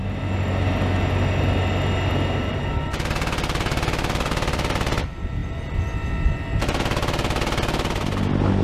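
Steady helicopter cabin noise with a thin whine, then a door-mounted heavy machine gun firing two sustained bursts of about two seconds each, roughly a second and a half apart, over the rotor and engine noise.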